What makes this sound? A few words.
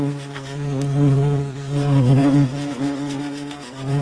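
bumblebee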